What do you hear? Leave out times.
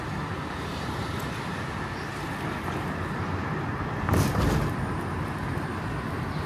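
Steady low road and engine rumble inside a moving car's cabin.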